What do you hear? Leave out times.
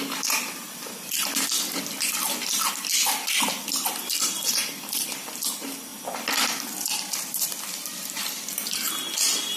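Close-up mouth sounds of a person eating khichdi and fried fish by hand.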